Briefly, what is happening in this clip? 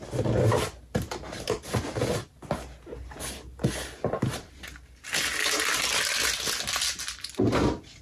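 Adhesive paper labels being peeled from their backing and pressed onto a cardboard box, with paper crinkling and rustling and scattered knocks of the box on the desk.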